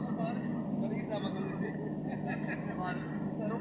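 Car driving on a motorway, heard from inside the cabin: a steady low drone of engine and road noise, with people talking over it.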